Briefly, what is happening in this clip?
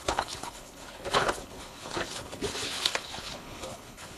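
Anti-static packaging bag crinkling and rustling as it is handled, with scattered small ticks and taps.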